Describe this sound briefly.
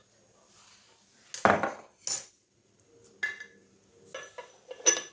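Ceramic crockery being handled: a mug, its lid and a teapot clinking and knocking as they are set down. A few light taps.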